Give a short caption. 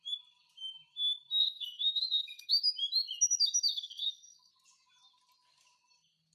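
A jongkangan songbird singing.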